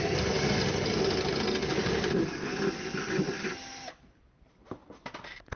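A handheld power tool, like a cordless drill, runs steadily on the van's underbody for about four seconds, then cuts off abruptly. A few sharp clicks and taps follow.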